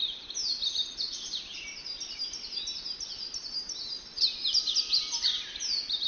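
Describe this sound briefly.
Birds chirping and twittering in busy bouts of rapid, high notes, with short lulls between bouts.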